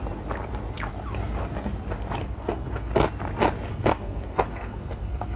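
A person chewing and biting food close to the microphone: irregular crunches and mouth clicks, several a second, over a low steady hum.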